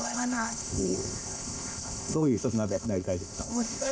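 A steady, high-pitched insect chorus, with short bits of a woman's speech in Japanese heard over it.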